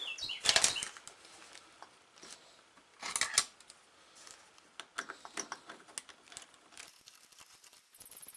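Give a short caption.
Workbench handling: a cloth shop rag rubbed and flapped, and scattered clicks and knocks of small engine parts and tools set down on the bench.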